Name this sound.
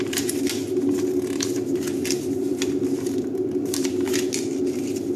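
paper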